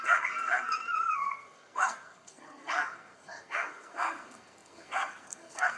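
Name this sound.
dog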